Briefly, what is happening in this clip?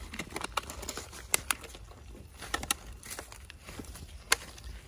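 Hands digging and crumbling dry soil and leaf litter: scattered crunches and rustles.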